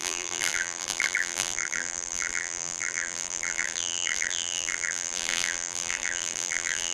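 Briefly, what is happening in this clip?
A man snoring loudly in a series of long, drawn-out snores that swell and fade, over a steady high insect drone.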